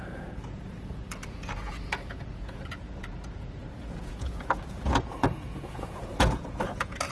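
Plastic clips and trim of a pickup's overhead console clicking and knocking as the tabs are pushed in with a screwdriver and the console is pulled down from the headliner. A run of sharp clicks and knocks comes in the second half.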